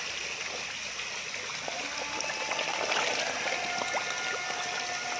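Pond water splashing and churning as a crowd of large carp thrash at the surface around a hand, with small scattered splashes. A thin steady tone joins about halfway through.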